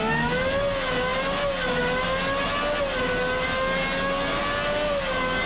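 Gordon Murray Automotive T.50's 3.9-litre naturally aspirated Cosworth V12 running on a dynamometer, holding fairly steady revs with small rises and dips in pitch.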